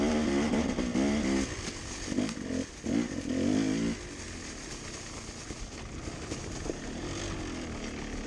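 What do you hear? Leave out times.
Dirt bike engine revving up and down in quick throttle bursts.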